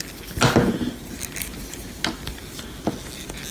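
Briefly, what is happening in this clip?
Plastic parts of a Transformers figure being handled and snapped together: scattered sharp clicks and pops as joints and pegs seat.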